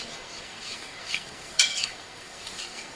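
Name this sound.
cooking pan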